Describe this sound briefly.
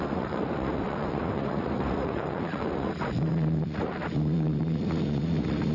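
DJI F550 hexacopter's electric motors and propellers humming steadily, heard from a camera on the frame, with wind rushing on the microphone.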